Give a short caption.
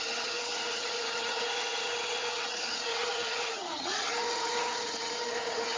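High-speed handheld rotary grinder with a small abrasive bit sanding birch wood, its whine wavering up and down as it is pressed into the carving.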